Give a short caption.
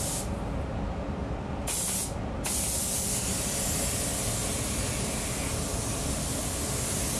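Gravity-feed paint spray gun hissing steadily as it sprays paint onto a car body.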